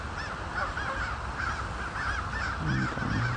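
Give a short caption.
A flock of Canada geese calling: a continuous chorus of short, overlapping honks, over a steady low rumble.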